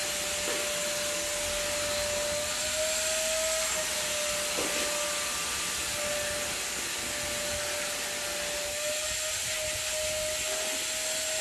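Electric vacuum cleaner running steadily: a constant motor whine over the rush of air.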